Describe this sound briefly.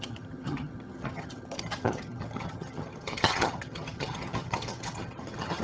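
Hard plastic one-touch magnetic card holders being handled: scattered light clicks and clacks.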